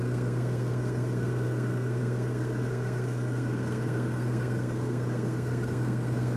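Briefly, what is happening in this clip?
Floatplane's piston engine and propeller running at a steady, loud drone as the plane lifts off the water and climbs.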